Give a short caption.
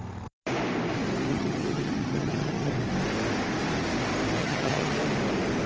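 Small pit bike engines revving up and down, the pitch rising and falling with the throttle.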